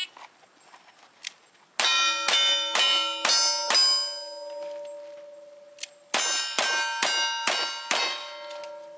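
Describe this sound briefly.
Cowboy action shooting stage: rapid strings of gunshots at steel targets, each hit setting the plates ringing with clear, held tones. There are three quick strings of shots with ringing.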